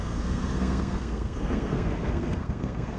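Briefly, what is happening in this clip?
BMW GS adventure motorcycle's engine running at a steady cruise, with wind noise on the microphone.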